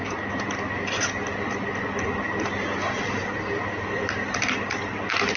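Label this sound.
fingers tapping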